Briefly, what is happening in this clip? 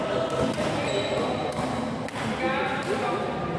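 Badminton rackets hitting a shuttlecock again and again during a doubles rally, heard as scattered sharp hits, over almost continuous talking from people in the hall.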